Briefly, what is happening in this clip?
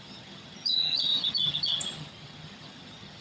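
Male blue-and-white flycatcher singing.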